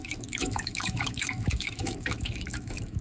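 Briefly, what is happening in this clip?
Dark grapes being washed by hand in water in a stainless-steel colander: irregular splashing and dripping as fingers rub the fruit.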